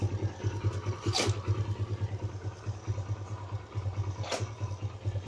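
Dirt bike engine running low and steady, with a rapid, even pulsing beat. Two sharp clicks come over it, about one and a half seconds in and again near the end.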